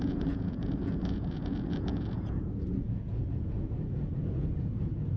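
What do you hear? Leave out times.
Diesel locomotive running with a loud, steady low rumble.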